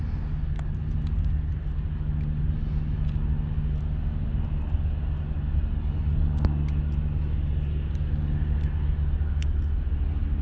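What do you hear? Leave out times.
Steady low industrial hum of factory machinery, a drone made of several held low pitches, with a few faint clicks over it.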